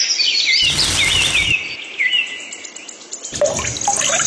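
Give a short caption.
Small songbirds chirping steadily, with a few brief handling noises.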